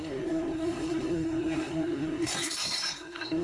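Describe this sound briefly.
Hydraulic press running with a steady motor hum while its platen crushes a decorative bottle ornament.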